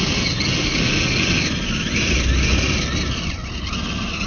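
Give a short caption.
Radio-controlled Mercedes 6x6 scale crawler's electric motor and gears whining, rising and falling in pitch, with tyres grinding over dirt and stones.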